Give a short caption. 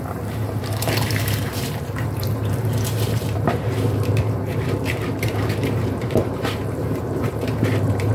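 Soaked basmati rice poured from a plastic bowl into a pot of spiced broth, splashing into the liquid, with scattered sharp knocks of the bowl and spatula against the pot over a steady low hum.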